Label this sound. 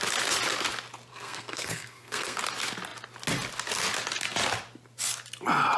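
paper bag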